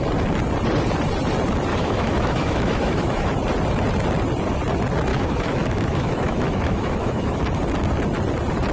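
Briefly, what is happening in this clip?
Loud, steady wind noise on the microphone, held out of a passenger train coach running at speed, mixed with the train's running rumble.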